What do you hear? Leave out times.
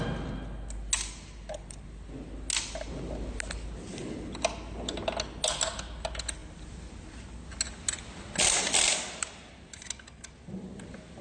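Cordless drill-driver with a hex bit running in a few short runs as socket-head screws are backed out, its motor whine bending up and down in pitch each time it spins up and stops. Between the runs, sharp clicks and clinks of the loose steel screws and the tool against the metal plate.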